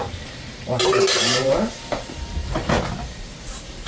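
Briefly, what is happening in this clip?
Stainless steel bowl, pot lid and metal spoon clanking together in a string of separate knocks.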